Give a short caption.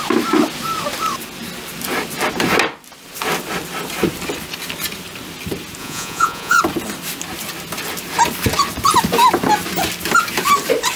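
Beauceron puppies whimpering and yipping in many short, high squeaks, with frequent sharp clicks and scratches among them.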